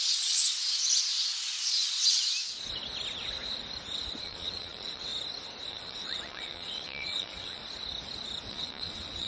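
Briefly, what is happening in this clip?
Forest birds chirping and calling over the rumble and wind noise of a moving open safari jeep.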